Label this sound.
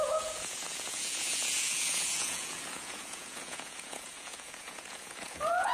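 parrot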